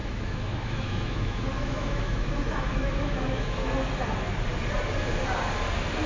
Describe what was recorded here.
(binaural recording) walking around grocery store and the shopping mall. passing by refrigerator, escalators, hairdressers, restaurants, laundry. roland r-07 + luhd PM-01 bins)